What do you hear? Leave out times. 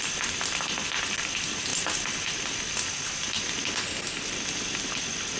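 Campfire crackling with many sharp pops as chicken pieces sizzle on a wire grill basket over the embers, while crickets trill steadily behind.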